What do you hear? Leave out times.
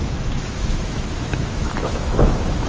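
Steady rain falling, with deep rolls of thunder swelling and fading several times.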